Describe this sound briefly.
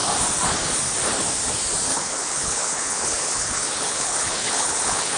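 Water spray from a hose spray wand hissing steadily onto a car's painted bodywork during the pre-rinse, with small rises and falls as the spray moves over the panels.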